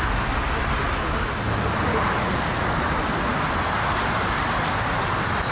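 Boeing 757 landing and rolling out on the runway: steady jet engine noise from its Rolls-Royce RB211 engines just after touchdown.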